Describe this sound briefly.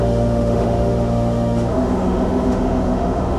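Bobcat E35i mini excavator's mechanical Kubota diesel engine running steadily while the hydraulics reach the arm out and curl the bucket.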